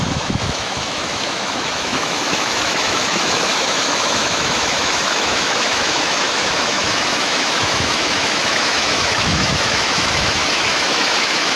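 A small rocky stream running and splashing over rock steps and little cascades, a steady rush of water. Wind buffets the microphone in the first second and briefly again a little before the end.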